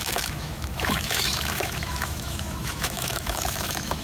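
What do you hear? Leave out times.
Wet mud sloshing and squelching as hands squeeze and rub a soaked mud block in a basin of frothy water.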